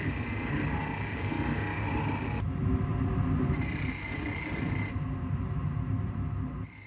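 Workshop noise of aluminium castings being finished with tools: a steady, rough scraping and grinding noise that changes abruptly a few times and fades out near the end.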